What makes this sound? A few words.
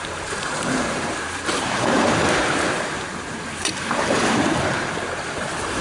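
waves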